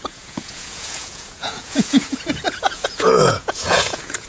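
A man clears his throat hard once, about three seconds in, after some quiet muttering; something bitter has just got into his mouth while eating.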